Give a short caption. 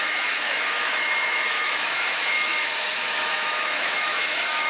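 DeWalt DCBL720P1 20-volt brushless cordless handheld leaf blower running at full speed: a high, steady whine over loud rushing air.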